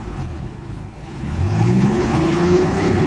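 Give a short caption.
Porsche 911's flat-six engine revved in repeated quick throttle blips, a dozen or so, each climbing and falling back, with the engine revving freely.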